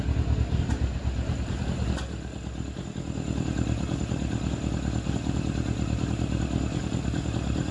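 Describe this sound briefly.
Suzuki GSF600 Bandit's inline-four engine idling unevenly, its note sagging and picking back up several times. The intake boot clamps on the carburetors are left loose, letting in a vacuum leak that makes the idle erratic.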